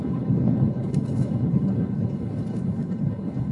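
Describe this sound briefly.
Steady low road and engine rumble of a moving car, heard from inside the cabin, with a few brief faint voices now and then.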